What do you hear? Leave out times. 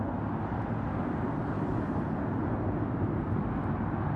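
Jet airliner engines, a steady rumble with no break.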